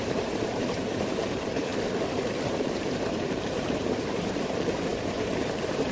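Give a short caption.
Stream water cascading over boulders close by, a steady splashing rush with no let-up.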